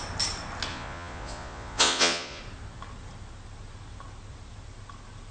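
Ratchet wrench clicking in quick strokes as the 7 mm bolt holding the pass-through connector is backed out of a Mercedes 722.6 transmission case, then a single louder clunk a little after one and a half seconds in, followed by a few faint ticks.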